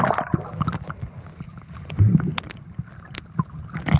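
Seawater sloshing and splashing right against a phone's microphone held at the surface while swimming, with gurgling and irregular low knocks as the phone dips into the water.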